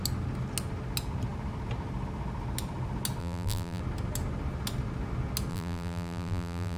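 About nine light, sharp clicks at irregular intervals over near silence, from handling plastic tatting shuttles and thread by hand.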